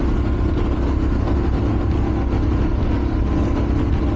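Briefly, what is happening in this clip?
The twin engines of a 2009 Donzi 38 ZRC offshore performance boat, about 2,400 horsepower combined, running steadily underway: a loud, low, even drone that holds the same pitch throughout.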